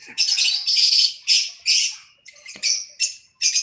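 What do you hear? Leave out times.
Ballpoint pen scratching on paper while drawing lines: a run of short, irregular, high scratchy strokes.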